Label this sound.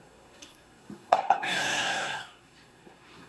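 drinking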